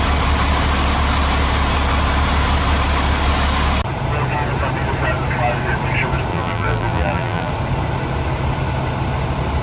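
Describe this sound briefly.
Fire engines running at the scene, a loud steady low engine rumble.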